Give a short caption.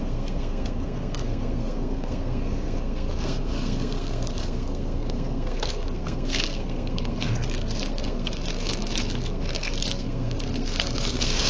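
Tool packaging being opened by hand: a cardboard box and clear plastic sleeve crinkling and rustling in scattered short crackles.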